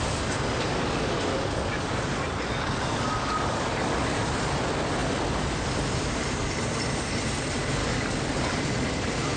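Autorack freight cars rolling steadily past, their wheels running on the rails in a continuous even rumble, with faint high wheel squeal here and there.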